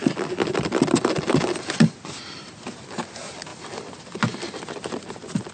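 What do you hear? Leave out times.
Plastic wiring connector and corrugated harness loom handled by hand.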